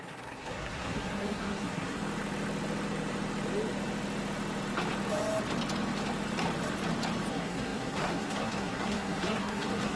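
New Holland compact tractor engine running, its note rising and settling about half a second in as the front-loader hydraulics lift the bucket. Several short knocks come in the second half.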